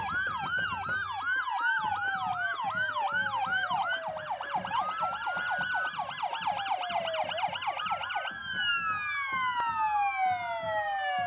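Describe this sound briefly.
Several police car sirens sounding at once, slow wails and fast yelps overlapping and crossing each other.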